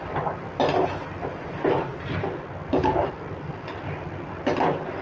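Metal spoon knocking and scraping against a metal pressure cooker pot while tripe pieces are stirred, a few soft knocks about a second apart.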